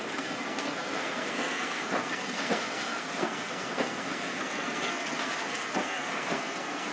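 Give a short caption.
Rake of passenger coaches rolling past close by: a steady rumble of wheels on rails, with clicks and knocks as the wheels cross rail joints.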